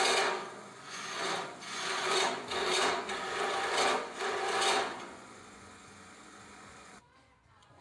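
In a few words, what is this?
wood lathe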